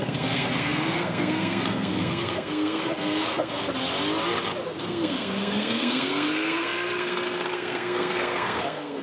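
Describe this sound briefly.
Cars doing burnouts, engines revved hard while the tyres spin on the tarmac.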